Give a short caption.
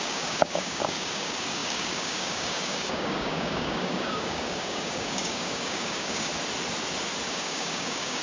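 Steady rushing of a flowing river or stream, with a few sharp clicks and knocks scattered through it.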